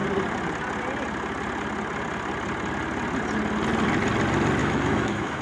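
Old farm tractor's diesel engine idling steadily, growing a little louder about three and a half seconds in and settling back near the end.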